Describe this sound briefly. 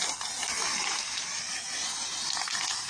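Aerosol spray can hissing in long bursts with short pauses between them as paint is sprayed on.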